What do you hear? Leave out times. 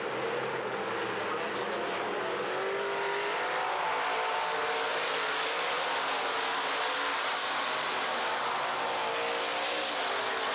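Dirt-track stock car engines racing at full throttle, loud and steady, their pitch rising and falling as the cars run through the turns.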